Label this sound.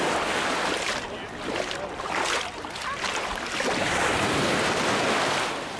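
sea waves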